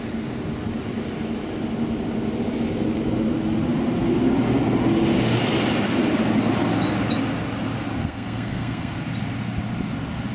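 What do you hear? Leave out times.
Steady rush of water pouring from the Saylorville Dam outlet at maximum flow.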